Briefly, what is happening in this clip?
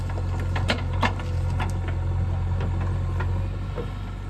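JCB 3DX backhoe loader's diesel engine running steadily under load, with repeated knocks and clattering scrapes as the backhoe bucket digs and drags through rocks and soil, bunched in several spells.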